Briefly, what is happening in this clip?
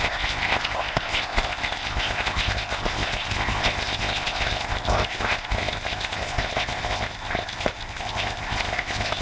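Fast-flowing floodwater rushing and splashing right over the microphone: a steady, dense splashing with many small spatters and no let-up.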